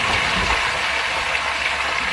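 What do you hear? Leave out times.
Tilapia frying in hot cooking oil in a wok.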